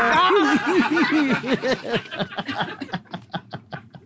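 A man and a woman laughing hard together. The laughter starts with loud, quick 'ha-ha' pulses and trails off over the next few seconds into quieter, breathy gasps.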